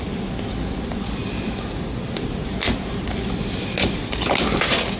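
Chrome trading cards being flipped through by hand: a quiet stretch, then a few sharp card clicks in the second half.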